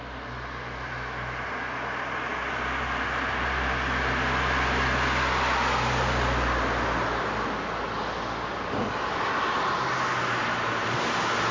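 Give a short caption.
Car engines approaching and passing along a road, the sound rising as each draws closer.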